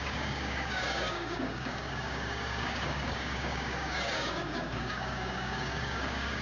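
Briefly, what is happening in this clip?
Cord King Model 44 firewood processor working off a farm tractor's PTO: the tractor engine runs steadily while the machine's saw and splitter work through logs.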